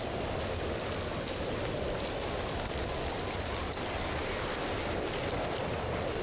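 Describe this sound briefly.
Waterfall: a steady rush of falling water with a fine, rain-like patter of splashing drops.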